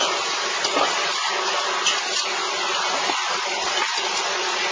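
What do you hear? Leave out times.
A steady hiss, with faint scattered clicks and snaps as rubber bands are pulled off a wooden stave pot.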